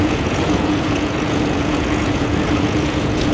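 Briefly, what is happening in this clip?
Bicycle riding along.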